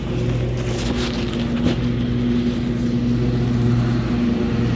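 An engine running steadily in the background, an even low hum that wavers slightly, with a few brushing sounds of a glove against the microphone.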